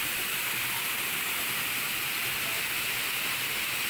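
Water cascading over stone steps and spilling into a pool: a steady rushing and splashing.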